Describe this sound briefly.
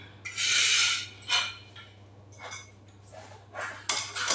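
Irregular bursts of rustling and clinking as the parts of a handheld bidet spray set are unpacked and handled.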